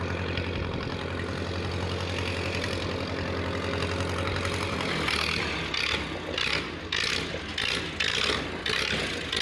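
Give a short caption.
1948 Silver King Model 42 tractor's engine running without a muffler as the tractor drives off.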